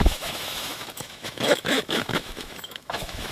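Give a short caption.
Handling noise in a fabric hunting blind: clothing and blind fabric rustling as gear and binoculars are moved, with a few sharp knocks.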